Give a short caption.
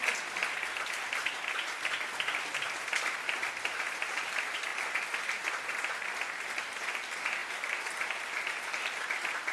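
Audience applause.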